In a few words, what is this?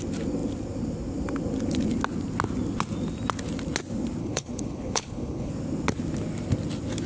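batoning knife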